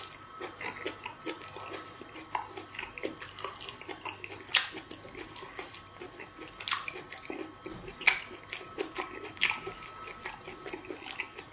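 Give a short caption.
A person chewing a mouthful of semo fufu and spinach soup.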